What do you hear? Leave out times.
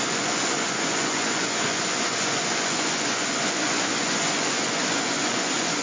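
Automatic tunnel car wash equipment running: a loud, steady roar with a few steady hums running through it.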